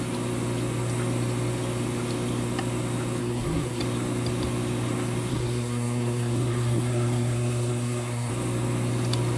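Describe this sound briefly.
Steady low hum.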